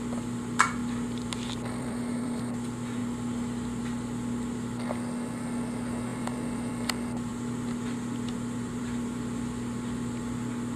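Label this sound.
hum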